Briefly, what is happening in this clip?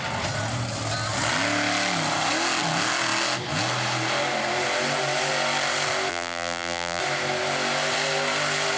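Monster truck's V8 engine revving hard.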